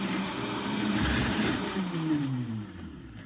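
Countertop blender motor running on a thick smoothie, then switched off about one and a half seconds in, winding down with falling pitch. A knock near the end.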